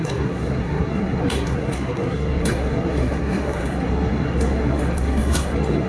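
Chewing a mouthful of soft-shell shrimp taco, close to the microphone: a steady low mouth noise broken by about five sharp clicks and smacks.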